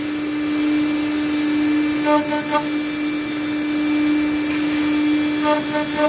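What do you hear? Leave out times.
CNC milling machine's spindle running with a small cutter engraving a die, a steady hum throughout.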